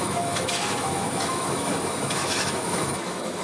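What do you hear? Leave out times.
Steady mechanical rumble and rattle with faint squeals and a few sharp clanks.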